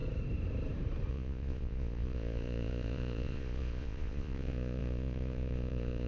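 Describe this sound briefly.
Motorcycle engine running under way, its note rising and falling with changes of speed.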